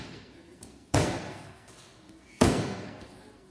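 Boxing gloves striking focus mitts: three sharp smacks about a second and a half apart, each ringing out in a large, echoing room.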